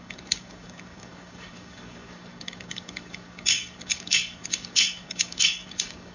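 Sharp metallic clicks of brass threaded sensor fittings knocking together as they are handled: one click about half a second in, then a quick run of about eight clicks over the next couple of seconds midway through.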